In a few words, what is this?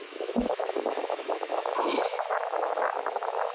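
wind noise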